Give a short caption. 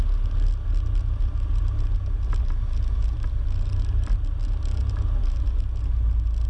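Off-road vehicle riding a wooded dirt trail, heard from a mounted camera: a steady, heavy low rumble of engine and ride vibration.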